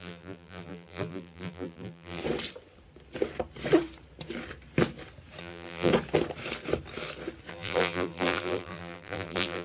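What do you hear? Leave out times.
Slime squeezed, stretched and pressed by hand, giving dense runs of crackling and popping clicks as trapped air bubbles burst.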